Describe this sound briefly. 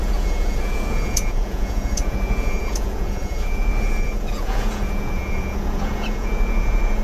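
Tractor-trailer's diesel engine running low and steady, heard from inside the cab.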